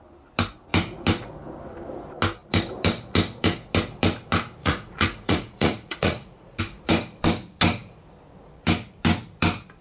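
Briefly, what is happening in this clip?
Hammer blows on a socket used as a bearing driver, tapping a sealed ball bearing into the dirt bike's rear wheel hub by its outer race.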